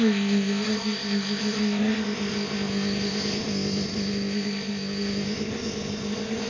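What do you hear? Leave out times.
Electric motors and propellers of a radio-controlled quadcopter, heard through the camera mounted on it: a steady, wavering whine of several tones.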